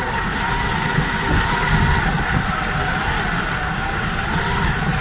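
Field robot's electric drive running along the crop row: a steady motor whine that wavers slightly in pitch, over an uneven low rumble from the rough ground.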